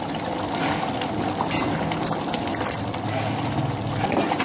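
Thick tamarind curry (kara kuzhambu) boiling in an open aluminium pot on a gas stove: a steady soft bubbling with scattered small pops. It is cooked down to the stage where the oil separates at the edges.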